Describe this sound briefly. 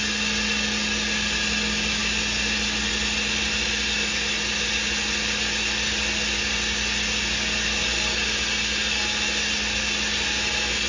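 Thermwood CNC router running, its spindle head moving about a part, giving a steady, even machine noise with a constant low hum and a hiss over it.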